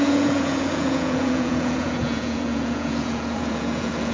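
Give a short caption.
JCB tracked excavator's diesel engine running under working load.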